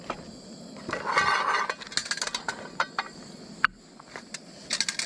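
A utensil clinking and scraping against the metal pan of a Trangia camp stove as food is stirred: a short scraping stretch about half a second in, then a run of light clinks.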